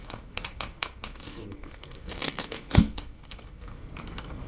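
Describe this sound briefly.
Styrofoam box lid being worked loose and lifted off by hand: foam rubbing and scraping on foam with many small clicks, plus light rustling of plastic wrap.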